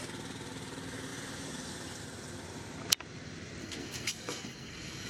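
Steady hum of road traffic, with a single sharp click about three seconds in.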